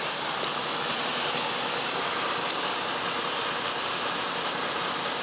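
Steady noise of a Mercedes-Benz truck being hauled slowly by rope across asphalt, with a few faint clicks.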